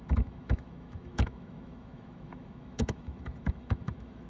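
Typing on a computer keyboard: a few scattered keystrokes, a pause, then a quicker run of about half a dozen keys, over a faint steady low hum.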